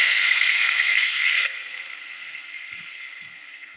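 A long, steady exhalation through pursed lips, heard as a breathy hiss: the release of a held deep breath in a guided breathing exercise. It stops a little under two seconds in.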